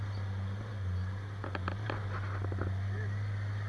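Jeep engine running at low, steady revs as it crawls up a steep dirt and rock trail. A short cluster of sharp clicks and knocks comes about two seconds in.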